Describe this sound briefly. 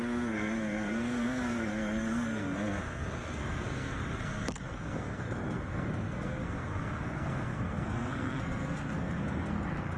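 Husqvarna TE300 two-stroke enduro motorcycle engine running under load, its revs rising and falling over and over with the throttle, over a steady rumble of wind and riding noise.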